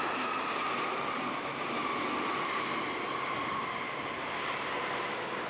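Jet airliner passing: a steady engine rush with a whine that slowly falls in pitch as it goes by.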